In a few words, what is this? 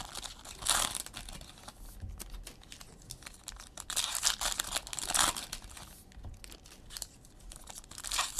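card wrapper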